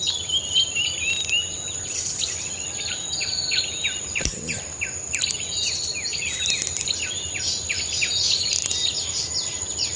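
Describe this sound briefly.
Wild birds chirping and calling over a steady high insect drone, with a few sharp clicks.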